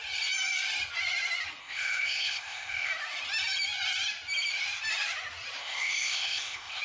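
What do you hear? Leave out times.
A flock of corellas calling.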